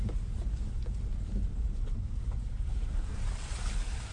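Pickup truck driving a rough, wet dirt road, heard from inside the cab: a steady low rumble with a few light knocks, and a hiss that rises about three seconds in.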